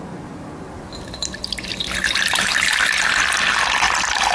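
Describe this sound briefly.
Water poured in a thin stream into a glass measuring cup, splashing as the cup fills.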